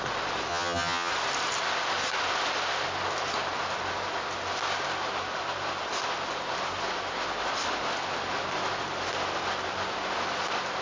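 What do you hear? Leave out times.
Tarot cards being drawn from a deck and laid down one by one on a cloth-covered table.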